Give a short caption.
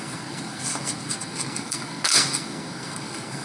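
A hammer tapping on laminate flooring planks to seat their click-lock joints: sharp wooden knocks in irregular clusters, several in quick succession, with pauses between.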